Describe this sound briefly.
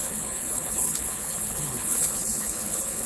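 Steady hiss and rumble of a tabletop gas yakiniku grill: the burner flames under the slotted iron grate and thick-cut beef sizzling on it.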